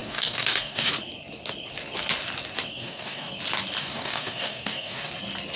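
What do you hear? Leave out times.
A cardboard shipping box being opened by hand: packing tape scratched at and torn off in short rips, with the cardboard crinkling.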